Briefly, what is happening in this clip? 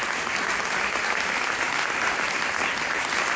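A choir's last held chord fades out.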